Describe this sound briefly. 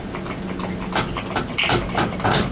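A few short clicks and knocks from handling a small plastic spray bottle, over a faint steady low hum.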